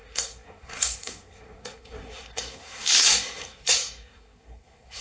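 Glitter vinyl wrap film rustling and scraping in a run of short strokes as it is pulled and pressed down by a gloved hand. The loudest stroke is about three seconds in, with a shorter sharp one just before four seconds.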